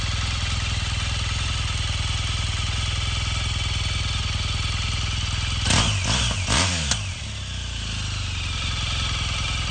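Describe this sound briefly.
A BMW R 1200 GS boxer-twin motorcycle engine running steadily at idle.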